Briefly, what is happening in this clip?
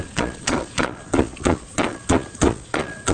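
Wooden pestle pounding garlic and red chilies in a mortar.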